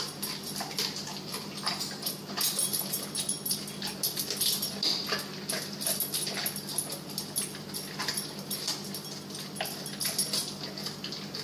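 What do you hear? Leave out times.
American bulldog chewing a twisted bully stick: irregular wet gnawing, with short clicks and crunches of teeth on the chew.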